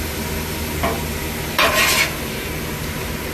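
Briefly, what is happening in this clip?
Metal spatula scraping and knocking on a Blackstone steel griddle while stirring food, over a low steady sizzle. There are a few short scrapes.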